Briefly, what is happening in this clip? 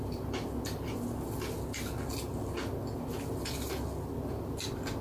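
A person chewing seafood pizza close to the microphone.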